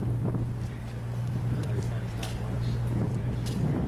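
Wind noise on the microphone over a steady low hum, with a few faint clicks.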